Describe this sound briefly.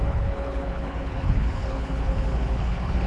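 Wind buffeting the microphone and bicycle tyres rolling on an asphalt path while cycling.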